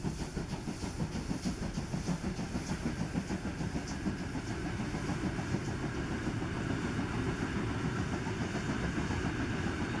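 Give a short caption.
Large steam locomotive hauling a passenger train past.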